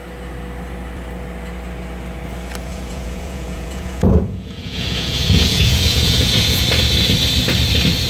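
Low steady hum from the record-player setup, then a sharp thump about halfway as the pickup is set down on a spinning 78 rpm shellac record. It is followed by the hiss and crackle of the record's surface noise in the lead-in groove, with scattered small clicks.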